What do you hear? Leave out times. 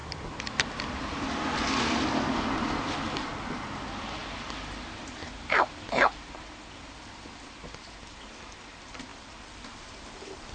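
Puppy whining.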